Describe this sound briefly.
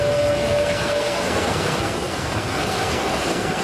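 Narrow-gauge (760 mm) train heard from an open passenger coach, its wheels running over the rails with a steady rolling noise and clickety-clack.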